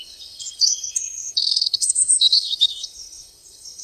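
Birdsong: a string of quick high chirps and whistled notes with a rapid trill, thinning out and fading near the end.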